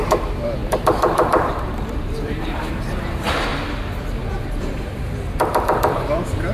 On the square in front of the church the organ is still audible, but the people, already preparing for the party at the evening do not care.
Aarau, Switzerland